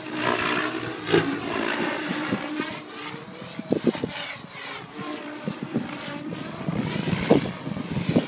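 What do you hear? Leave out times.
Electric Mikado Logo XXtreme 800 RC helicopter in flight, its rotor blades humming with a steady high motor whine over them. The sound swells and fades as the helicopter moves about the sky.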